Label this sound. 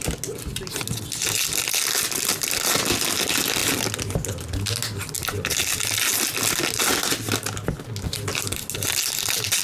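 foil wrapper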